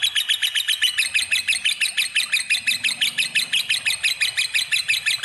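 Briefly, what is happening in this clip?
Cage bird chattering in a fast, unbroken trill of rapidly repeated high notes.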